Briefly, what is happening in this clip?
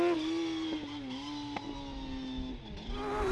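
Fuga 1000 slalom prototype's engine revving hard, its pitch dipping and climbing again several times.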